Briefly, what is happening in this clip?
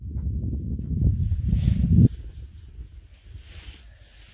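Wind buffeting a phone microphone.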